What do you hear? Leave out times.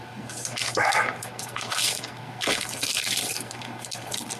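Clear plastic bag crinkling as gloved hands press and smooth a jersey sealed inside it.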